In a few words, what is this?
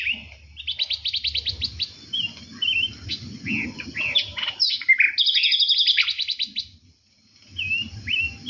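songbird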